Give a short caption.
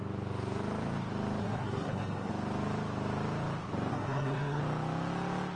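Classic American muscle car doing a long burnout, its engine held at high revs with the pitch wavering up and down as the throttle is worked. The spinning rear tyres hiss and squeal underneath as they smoke.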